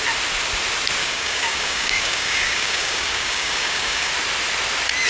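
Steady hiss of water running in a thin sheet over a concrete reservoir spillway. A few short sharp sounds stand out over it, the loudest near the end.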